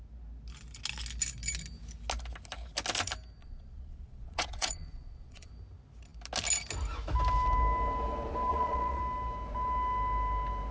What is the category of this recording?
Sound effects > Vehicles